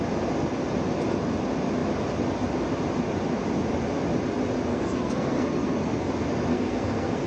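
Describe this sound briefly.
Steady rushing noise with a constant low hum from a parked Boeing 787 before engine start, its APU and air conditioning running.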